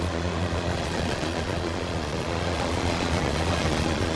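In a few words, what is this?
freight train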